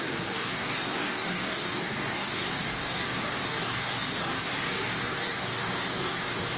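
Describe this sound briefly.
Plantain chips processing line running: the steady hum and hiss of the slicers, conveyors and their motors, with no change in level.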